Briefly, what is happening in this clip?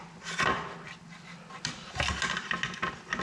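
Small plastic clicks and knocks as the white plastic housing parts of a Philips DreamStation CPAP are handled and fitted back together.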